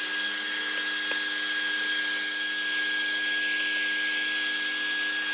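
Bergmann 2-in-1 handheld car vacuum cleaner running steadily as its nozzle sucks dust off a car floor mat, its small motor giving a constant high whine.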